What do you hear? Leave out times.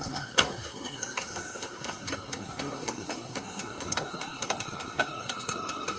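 Steel tow chains clinking and clanking, with scattered sharp metal knocks, as they are hooked between a wrecked semi truck and a tow unit.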